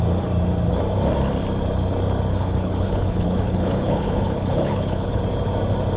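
Kawasaki Brute Force 750 ATV's V-twin engine running steadily while riding a dirt trail. The engine note shifts up and down a couple of times with the throttle.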